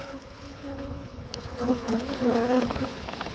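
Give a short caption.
Honey bees buzzing around an open hive, with single bees flying close past so the buzz swells and bends up and down in pitch. A few light sharp clicks are heard in between.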